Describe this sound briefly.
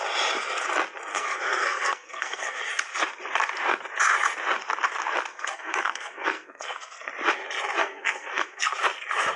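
Close-miked crunching and chewing of a block of compacted white snow ice dipped in berry juice: dense, irregular crackles as the ice is bitten and ground between the teeth.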